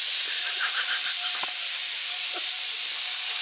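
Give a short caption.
N scale model train running laps around its track.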